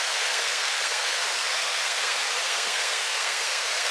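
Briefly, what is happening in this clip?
Waterfall: a steady, even rush of falling water, mostly high hiss with almost no low rumble.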